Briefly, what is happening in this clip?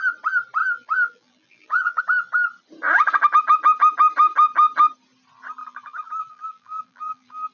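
Female zebra dove (perkutut) calling.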